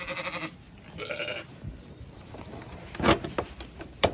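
Zwartbles sheep bleating twice in quick succession, then a sharp knock about three seconds in and a quick run of knocks near the end at the wooden pen gate.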